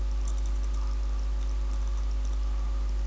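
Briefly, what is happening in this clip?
Computer keyboard typing: scattered light keystrokes in two or three short runs, over a steady low electrical hum.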